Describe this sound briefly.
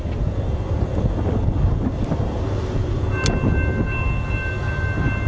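Distant diesel freight train rumbling, with wind buffeting the microphone.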